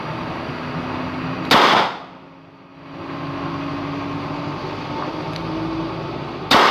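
Two shots from a long-barrelled 9 mm revolver, about five seconds apart, each a sharp crack with a short echo.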